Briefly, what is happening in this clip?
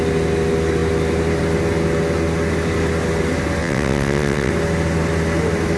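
Wake boat's engine running steadily at a constant speed, a drone with several fixed tones that does not change, over the rushing, splashing water of the wake behind the boat.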